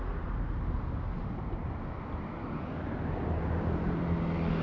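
A car driving past close by on a paved road, then a motor scooter approaching: about three and a half seconds in, its steady engine note comes in and grows louder toward the end.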